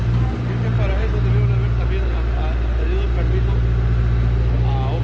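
Several people talking at once, overlapping and indistinct, over a loud, steady low rumble.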